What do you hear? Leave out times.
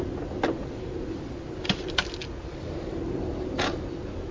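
Scattered light clicks and taps from pliers and hose-clamp fittings being handled while silicone vacuum hoses are routed, over a steady low hum.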